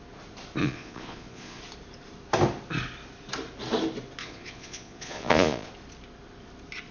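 Handling noises: about five dull knocks and bumps at uneven intervals, with light rustling between them over a faint steady hum.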